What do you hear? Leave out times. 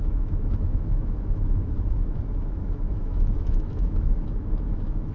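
Road noise from a car driving along a city street.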